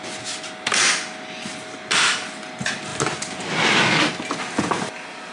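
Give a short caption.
A hard-shell suitcase with an aluminium frame being closed and handled.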